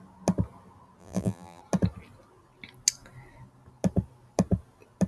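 Computer mouse clicking, about ten sharp clicks at irregular intervals, several of them quick press-and-release doubles.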